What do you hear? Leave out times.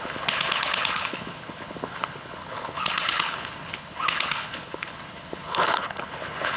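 Airsoft rifles firing on full auto: four bursts of rapid clacking shots.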